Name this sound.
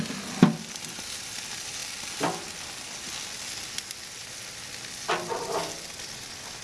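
sizzling chicken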